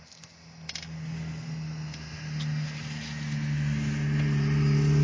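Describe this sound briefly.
An engine's steady hum drawing closer, growing from faint to loud.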